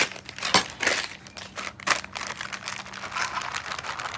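A plastic bag of refrigerated shredded hash browns crinkling and rustling as it is cut open and its potatoes are shaken out into a bowl. There are several sharp crinkles in the first couple of seconds, then a softer, continuous rustle.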